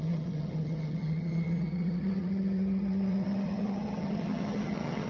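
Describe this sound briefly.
Race car engine running hard, heard continuously.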